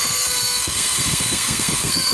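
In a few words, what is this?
rotary tool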